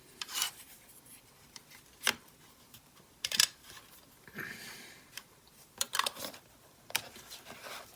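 Trading cards being handled and set down: scattered light clicks, taps and rubs, with a longer rustle about halfway through.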